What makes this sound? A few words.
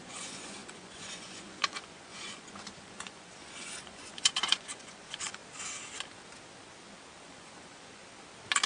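tool handling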